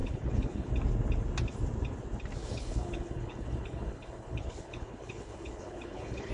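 Car road noise heard from inside the cabin: a steady low rumble of tyres and engine while driving, easing a little in the second half.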